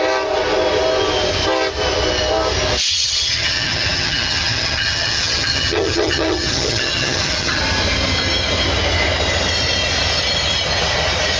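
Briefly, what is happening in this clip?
VIA Rail passenger train approaching and passing, with a steady rumble of wheels on the rails and a thin high whine.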